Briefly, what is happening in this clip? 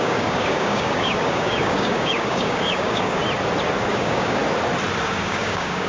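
Flood-swollen river rushing: a loud, steady roar of water that jumps in level at several cuts.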